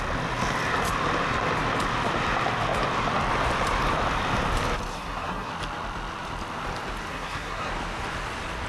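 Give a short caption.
Steady road traffic noise from vehicles crossing a long highway bridge.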